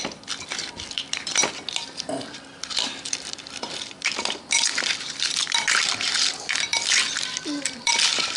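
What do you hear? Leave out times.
Metal spoon stirring pickled crabs in sauce in a ceramic bowl.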